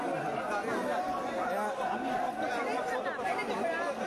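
Crowd chatter: many voices talking over one another at once, a steady dense babble.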